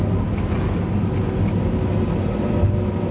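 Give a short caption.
Airbus A321-200 cabin noise during the landing rollout: a steady low rumble from the engines and the wheels on the runway, with a few steady engine tones that shift slightly in pitch and a couple of light bumps.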